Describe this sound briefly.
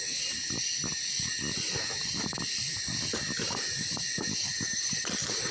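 Steady chorus of forest insects, a continuous high drone in several bands. Scattered soft steps and crackles on the forest floor are heard over it.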